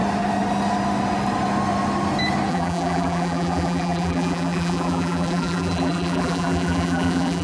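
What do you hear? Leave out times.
Treadmill motor and belt running.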